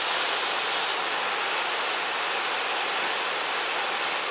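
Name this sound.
waterfall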